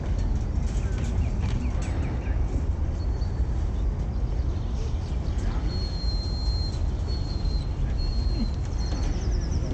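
Steady low rumble of wind on the microphone in an open field. About five and a half seconds in, a few faint, thin, high whistled tones come one after another, and a quick high trill follows near the end.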